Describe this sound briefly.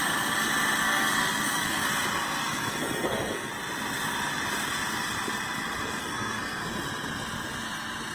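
A towed ATV flail mower running.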